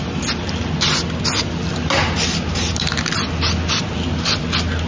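Aerosol can of burnt umber toner spraying in a string of short hissing bursts, misting stain-coloured wood to even out its colour, with one sharp click about two seconds in.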